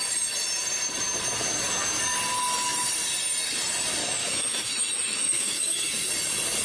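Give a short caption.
Freight train of tank cars rolling steadily past at close range, its steel wheels squealing in several sustained high-pitched tones over the rumble of wheels on rail.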